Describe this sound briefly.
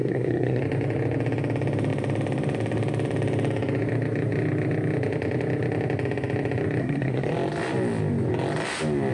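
A race-tuned Honda GTR's single-cylinder four-stroke engine runs on a paddock stand through a Pro Liner aftermarket exhaust.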